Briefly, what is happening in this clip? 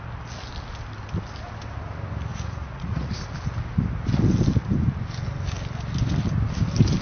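Wind buffeting the microphone in a low, uneven rumble, with scattered rustles and clicks from a dachshund scampering after a plush toy dragged on a fishing line over grass and gravel.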